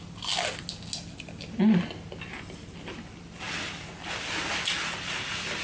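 Chewing breaded fried shrimp: scattered crunches and wet mouth sounds, with a short hum about one and a half seconds in.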